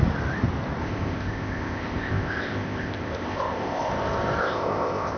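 Steady city traffic rumble with wind buffeting the microphone; a faint, even, several-toned hum joins about three and a half seconds in.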